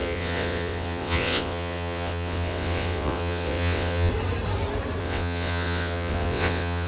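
Steady street background rumble, with a few sharp clicks about a second in and again near the end, as ripe papaya is cut with a knife into a plastic blender jar.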